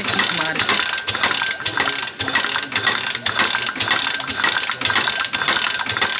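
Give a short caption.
Bajaj Discover 125 single-cylinder engine being turned over with its cylinder-head cover off, giving a fast, continuous mechanical clattering and clicking. It is being spun to pump engine oil up to the cylinder head after a rebuild.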